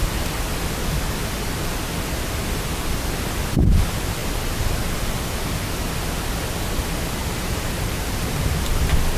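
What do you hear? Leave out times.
Steady recording hiss from the microphone.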